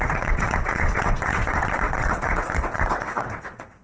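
A small group of people applauding, a few pairs of hands clapping quickly, tailing off about three and a half seconds in.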